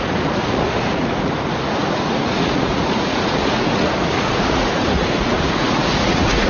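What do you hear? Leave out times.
Class IV whitewater rapids rushing and splashing loudly around a whitewater kayak being paddled through waves, with water splashing over the boater's camera.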